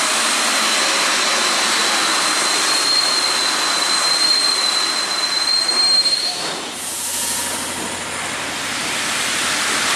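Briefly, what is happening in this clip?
Paris Metro steel-wheeled trains running through stations: steady rolling and wheel noise.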